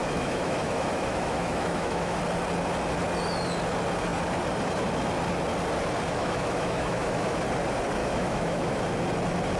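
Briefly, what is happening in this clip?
Steady, loud running noise of a frozen french fries production line: an even wash of machine and fan noise with a faint low hum, unchanging throughout.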